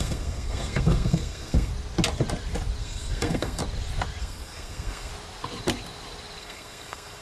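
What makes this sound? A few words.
folding table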